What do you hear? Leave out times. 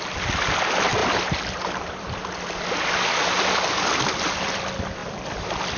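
Tugboat engine running steadily with a low hum while towing a barge, with gusts of wind buffeting the microphone and the wash of waves on the river.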